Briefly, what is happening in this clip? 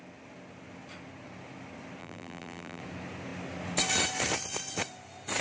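Bamboo satay-skewer slicing and planing machine running: a steady motor hum.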